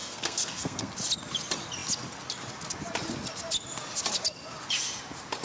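Tennis rally on an outdoor hard court: a string of sharp pops from racket strikes on the ball and the ball bouncing off the court, with brief squeaks from sneakers on the hard surface.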